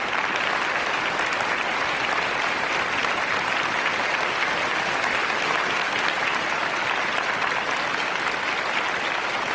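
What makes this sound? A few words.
crowd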